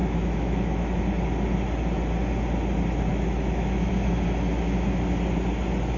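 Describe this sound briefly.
Steady low drone of offshore drilling rig machinery, running without change.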